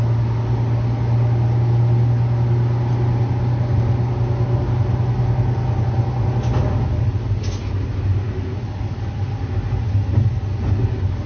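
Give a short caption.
Diesel railcar heard from its cab.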